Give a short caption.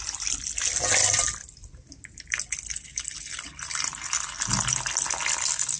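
Kitchen tap running in two spells, water splashing into a pot.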